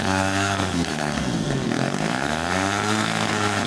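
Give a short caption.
Large two-stroke chainsaw cutting through a thick log, the engine running at high revs and its pitch dipping and recovering again and again as the chain loads up in the wood.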